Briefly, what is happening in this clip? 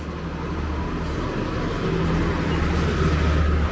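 Traffic on a main road: a motor vehicle approaches.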